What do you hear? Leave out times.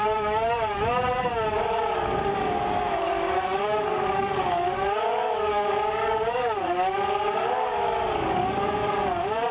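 FPV racing quadcopter's Cobra 2300KV brushless motors spinning 5045 bullnose propellers, heard close from the onboard camera: a whine whose pitch rises and falls with every throttle change.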